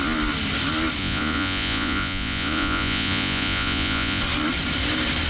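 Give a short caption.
2016 Honda CRF250R's single-cylinder four-stroke engine heard onboard while riding a motocross track, revving up and down with the throttle.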